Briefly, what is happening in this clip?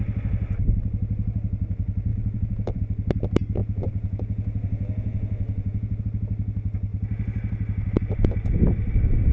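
ATV engine working under load while dragging a moose carcass through brush.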